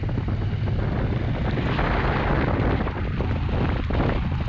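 Wind rumbling over the camera microphone of a motorcycle ridden slowly in the rain, over the bike's engine and the hiss of tyres on the wet road. The hiss swells for a moment about two seconds in.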